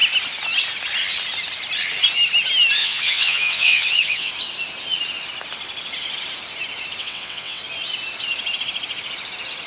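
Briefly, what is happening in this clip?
A dense chorus of bird calls.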